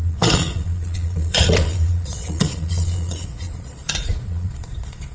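Steel spoon stirring thickening rice kheer in a stainless-steel saucepan, clinking against the pan's side now and then: about five sharp clinks, spaced irregularly, over a low steady hum.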